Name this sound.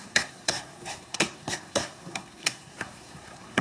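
spoon stirring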